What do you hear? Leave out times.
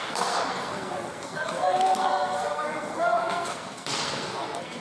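Roller hockey play: sharp clacks and thuds of sticks, ball or puck and boards, scattered irregularly throughout, over a steady background of rink noise, with voices calling out now and then.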